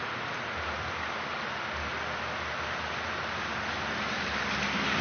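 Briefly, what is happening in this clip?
Steady rain falling on plants and wet soil, an even hiss.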